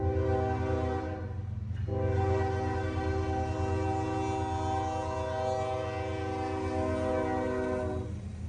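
Diesel freight locomotive's air horn sounding in blasts for a road grade crossing, the last blast held for about six seconds before it stops near the end. Under it, the deep rumble of the lead locomotive's diesel engine, which carries on as the engines pass close by.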